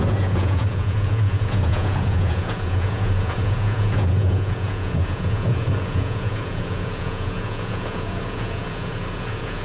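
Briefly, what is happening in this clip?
Siemens Avenio tram running along the rails, heard from inside the driver's cab: a steady low rumble of wheels and running gear.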